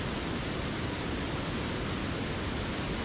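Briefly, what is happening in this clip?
Loud, steady rush of fast-flowing mountain stream water running over rocks.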